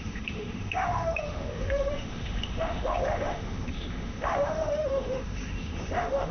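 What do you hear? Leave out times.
Crickets chirping steadily in a fast, even trill.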